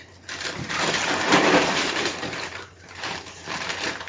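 Crinkling rustle of a cardboard cereal box and its plastic inner bag being pried open, lasting about two seconds, followed by fainter rustles.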